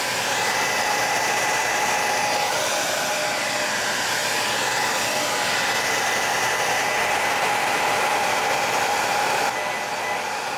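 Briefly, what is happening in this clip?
Revlon Salon 360 Surround Styler hair dryer blowing steadily, with a faint whine in its rushing air.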